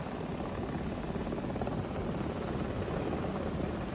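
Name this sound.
helicopter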